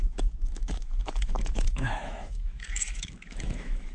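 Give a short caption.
Metal climbing hardware clinking and rattling in quick, irregular clicks over a steady low rumble of handling noise on the microphone.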